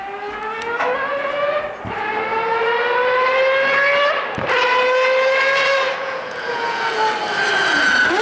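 Mazda 787B's four-rotor R26B rotary engine accelerating hard, its note rising through the gears with upshifts about a half, one and a half and four seconds in, growing louder as the car approaches. The note then sinks over the last couple of seconds as the car comes close and passes.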